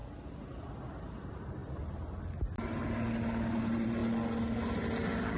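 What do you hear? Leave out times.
Vehicle engines with men's voices: a military truck's engine rumbling steadily as it idles among a group of men talking.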